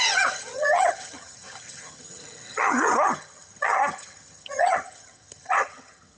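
Dog barking and yipping in about seven short, pitch-bending bursts, with a pause of over a second between the first two and the rest.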